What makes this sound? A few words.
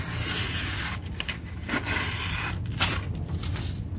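paper slicing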